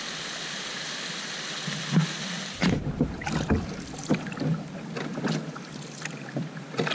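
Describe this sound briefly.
Canoe being paddled on calm water: irregular paddle strokes with short splashes and knocks.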